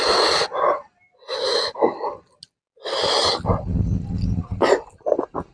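Three loud, breathy blasts from the eater's mouth and nose, like hard sniffs or exhalations, about a second and a half apart, then a brief low rumble and a few small wet chewing clicks near the end.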